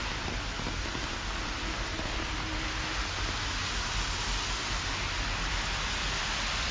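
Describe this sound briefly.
Steady rain falling, an even hiss over a low rumble.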